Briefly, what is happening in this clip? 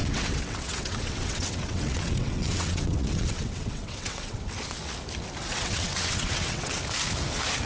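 Wind buffeting the handheld camera's microphone, with repeated rustles and scuffs from clothing and footsteps as the camera moves with people walking.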